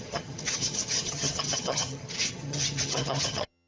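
A stone pestle scraping and crushing raw chilies, shallots, garlic and candlenuts against a flat stone mortar, in quick repeated strokes, as a spice paste is ground by hand. The sound cuts off suddenly near the end.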